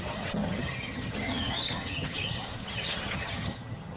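Birds chirping, with short high calls and quick gliding notes through the middle. A single sharp knock about half a second in is the loudest sound.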